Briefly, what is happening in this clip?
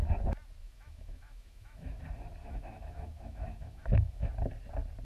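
Muffled underwater sound picked up through a waterproof action-camera housing.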